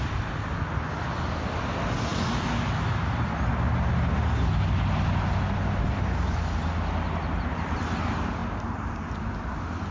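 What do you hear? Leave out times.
Road traffic on a multi-lane road: a steady rumble of engines and tyres, with cars hissing past one after another.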